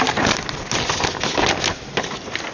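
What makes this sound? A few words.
handling noise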